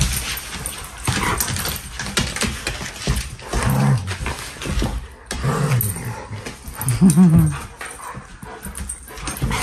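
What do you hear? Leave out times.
Two dogs play-fighting on a hardwood floor.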